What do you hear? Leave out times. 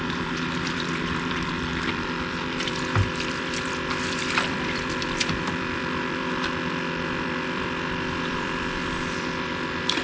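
A steady electrical hum made of several layered tones.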